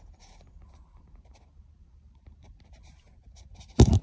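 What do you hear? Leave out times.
Handling noise of a phone camera being moved about: soft rubbing and scraping.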